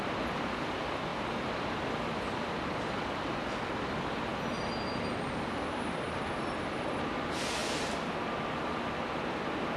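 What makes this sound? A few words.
jet engine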